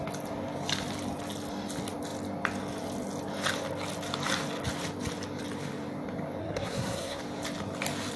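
Raw minced-meat mixture being stirred and pressed with a silicone spatula in a plastic bowl: irregular soft squishes and scrapes with a few small clicks, over a faint steady hum.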